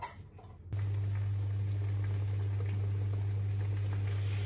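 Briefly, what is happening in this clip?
A few clinks of a metal spoon.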